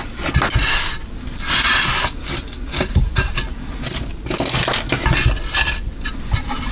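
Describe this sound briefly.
Handling noise on a workbench: a metal circuit-board holder and a wooden board being moved about and set down, giving irregular clicks, knocks and clatter with some rubbing between.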